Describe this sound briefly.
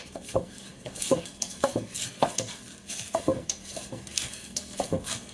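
Kitchen knife slicing through rolled chard leaves and knocking on a cutting board.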